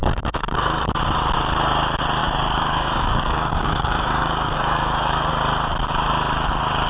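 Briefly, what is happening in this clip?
Walk-behind tiller's small petrol engine running steadily under load as it tills garden soil.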